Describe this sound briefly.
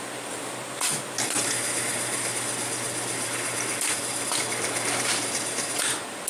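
Scattered sharp clicks and clacks of factory machinery, about ten in all and some in quick pairs, over the steady hum of a running fan.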